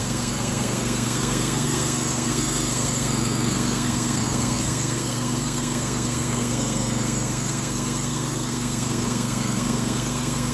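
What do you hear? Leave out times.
TimberKing 1220 bandsaw mill running steadily: its engine drives the band blade through a cherry log as the sawhead travels along the cut.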